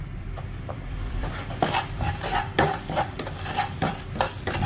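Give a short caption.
Spatula scraping and stirring salted duck egg yolk as it fries in a nonstick wok.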